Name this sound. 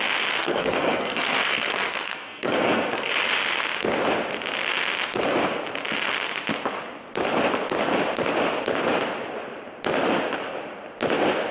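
fireworks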